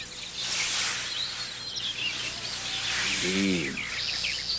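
Birds chirping and twittering over a steady background hiss: a garden nature ambience on a film soundtrack. A short low pitched sound comes in about three and a half seconds in.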